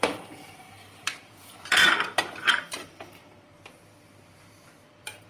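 Serving utensil clinking and scraping against a metal baking tray as cookies are lifted out. There are several sharp knocks, with the loudest cluster about two seconds in and one last knock near the end.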